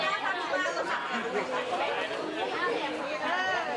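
Children chattering over one another, their voices overlapping and high-pitched.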